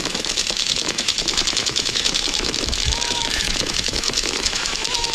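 Many paintball markers firing at once as both teams break out at the start of a point. It is a dense, fast, steady rattle of shots, many per second.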